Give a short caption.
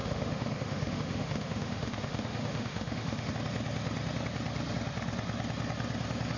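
A 2006 Harley-Davidson Screamin Eagle Fat Boy CVO's 103 cubic-inch Twin Cam V-twin idling steadily through its chrome Vance & Hines Big Radius exhaust.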